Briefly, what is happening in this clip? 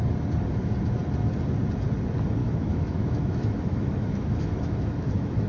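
Boeing 787-9 cabin noise heard inside the cabin during the climb after takeoff: steady airflow and GEnx-1B turbofan engine noise, a deep even rumble with a thin steady whine on top.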